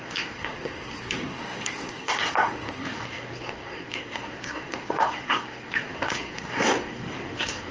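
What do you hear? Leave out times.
Close-miked eating sounds: chewing and biting food, with irregular sharp clicks and taps of forks picking at food in plastic takeaway containers.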